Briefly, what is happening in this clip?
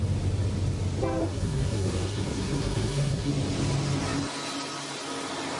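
Lead GE AC44i diesel-electric locomotives of a loaded ore train working hard up a grade, with a steady deep engine rumble.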